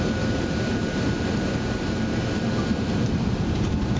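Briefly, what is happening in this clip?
Steady rumble inside the cabin of a Qantas Airbus A380 taxiing, its four Rolls-Royce Trent 900 engines at low taxi power.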